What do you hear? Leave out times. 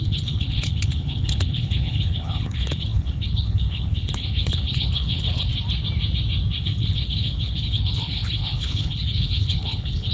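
Forest ambience: a steady, high-pitched insect drone over a low rumble, with scattered faint clicks.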